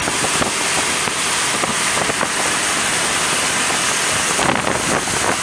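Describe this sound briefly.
Wind rushing over the microphone of a camera carried on a moving motorcycle, over the sound of motorbike traffic running alongside.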